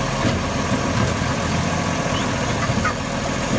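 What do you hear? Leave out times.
Automated side-loader garbage truck running while its hydraulic arm tips a wheeled trash cart into the hopper.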